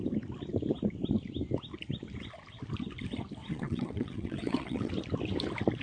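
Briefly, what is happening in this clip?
Small waves lapping and splashing irregularly against a stony lakeshore, over a low rush of wind.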